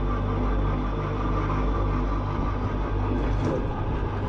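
A winch motor running with a steady low hum as it hauls a box up on a line, cutting out near the end.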